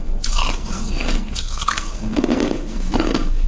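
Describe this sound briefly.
Close-up crunching and chewing of hard chunks of blue-tinted ice.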